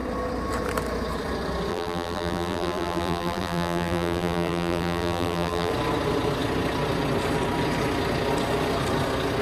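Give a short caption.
Scania P114 380 truck's diesel engine idling.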